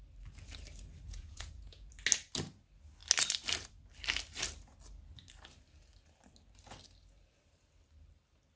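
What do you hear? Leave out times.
Glitter slime with sequins and small beads mixed in being squeezed and kneaded by hand.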